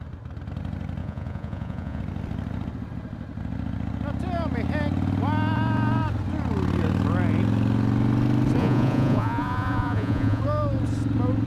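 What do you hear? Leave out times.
2005 Harley-Davidson CVO Fat Boy's V-twin engine running under way, heard from the rider's seat.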